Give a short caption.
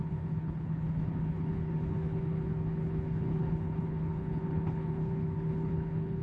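Inside the cabin of an Airbus A319 taxiing: the steady drone of the jet engines at low power, with a low hum and several steady tones that shift in pitch a few times.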